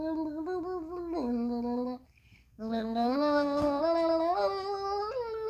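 A young girl's voice singing a wordless tune in long held notes that step up and down in pitch, with a short pause for breath about one and a half seconds in.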